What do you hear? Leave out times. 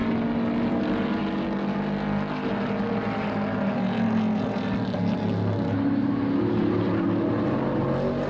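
Engines of several hobby-class stock race trucks running at racing speed in a pack, their pitches rising and falling as they lap the track.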